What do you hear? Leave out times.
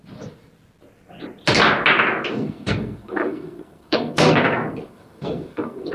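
Foosball table in play.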